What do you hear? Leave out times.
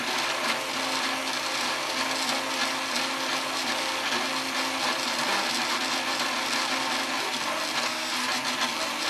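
3D printer running a print: its stepper motors whine in tones that shift as the print head changes moves, over a steady whir from the hotend's cooling fan.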